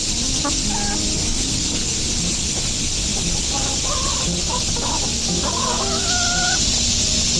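Hens clucking and giving short pitched calls while foraging, busiest from about three and a half to six and a half seconds in, over a steady high-pitched hiss.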